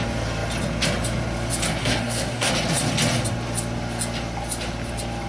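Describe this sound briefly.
Side-by-side utility vehicle's engine running steadily as it pulls a metal trailer away up a gravel track, slowly fading.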